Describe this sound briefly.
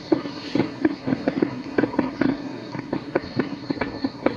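New Year's Eve fireworks going off.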